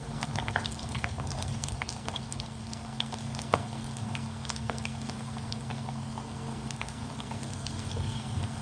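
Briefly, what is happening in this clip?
Masala-battered chicken wing pieces deep-frying in hot oil over medium heat: a steady sizzle with scattered crackles and pops.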